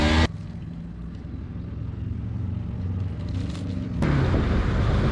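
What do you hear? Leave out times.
Vehicle engine revving up.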